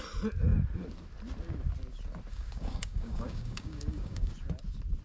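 Voices of several people talking in the background, with a low rumble of wind on the microphone and a few sharp clicks.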